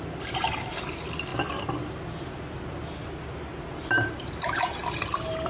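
Lemon-mint sharbat poured from a glass jug into drinking glasses, the liquid splashing and filling. A sharp clink of glass comes about three and a half seconds in, with a few lighter clinks after it.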